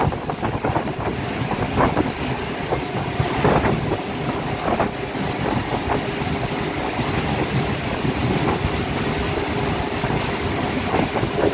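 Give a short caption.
Old Toshiba-built Cairo Metro Line 1 train car running along the track, heard from inside the car.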